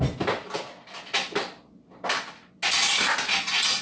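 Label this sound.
kitchen utensils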